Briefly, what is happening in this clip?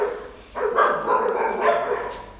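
A dog barking over and over, with short gaps between the barks.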